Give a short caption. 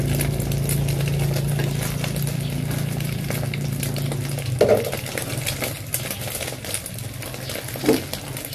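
Metal spatula scraping and clinking in a frying pan as eggs are stirred and turned, over a faint sizzle of frying.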